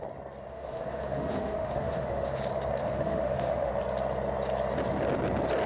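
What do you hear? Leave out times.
John Deere 6420 tractor's four-cylinder diesel engine running steadily under load while pulling a plough, with faint rattles.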